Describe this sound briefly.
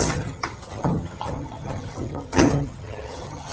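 A bathroom ceiling access panel being pushed up and shifted aside by hand: a few sharp knocks and scrapes of the panel against its frame.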